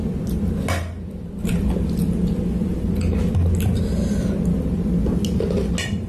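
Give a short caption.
Metal spoon and fork clinking and scraping against a plate in scattered short clicks, over a steady low hum.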